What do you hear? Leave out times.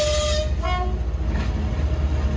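Freight train hauled by a twin-section diesel locomotive.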